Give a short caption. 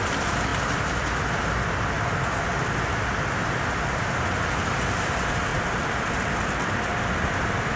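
Tunnel car wash running: spinning cloth brushes slapping over a foam-covered pickup truck amid spraying water and wash machinery, a steady loud noise with a faint constant hum.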